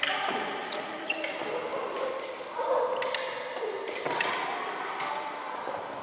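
Fencing blades striking each other about once a second in a bout, each contact a sharp metallic clink that rings briefly.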